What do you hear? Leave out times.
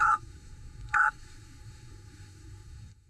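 Smartphone dialer keypad sounding a DTMF two-tone beep for each key pressed, first a quick run of key presses.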